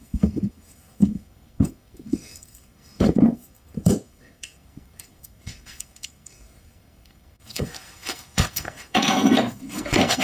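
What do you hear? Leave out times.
Metal clicks, knocks and short scrapes from a steel rod and its worm-gear bracket being handled and worked on a wooden workbench.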